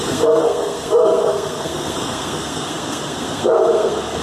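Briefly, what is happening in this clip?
A dog barking in short, irregular bursts over the steady hiss of heavy rain and wind.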